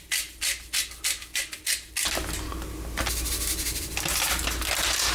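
A run of short, crisp scratching strokes, about three a second, as fingers rub seasoning over a bowl of meatball mix. They stop about two seconds in, followed by rustling as a plastic spice bag is handled.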